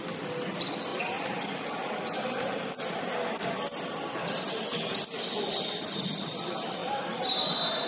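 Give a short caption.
Basketball shoes squeaking on a gym court during play: many short high squeaks and chirps.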